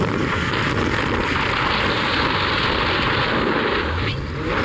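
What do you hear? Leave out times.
Ski-Doo XRS 800 snowmobile's two-stroke engine running at speed under the rider, with track and wind noise.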